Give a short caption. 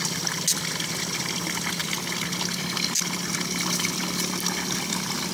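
Steady trickling water.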